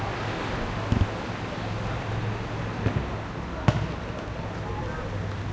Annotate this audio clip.
collab-20220510 PistesRoquetes Transit Humans Football Nice Complex
Urban Ambience Recording in collab with La Guineueta High School, Barcelona, April-May 2022. Using a Zoom H-1 Recorder.
Complex, Football, Humans, Nice, Transit